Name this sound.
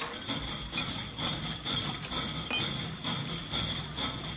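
knocking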